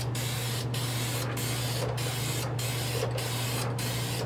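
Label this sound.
spray can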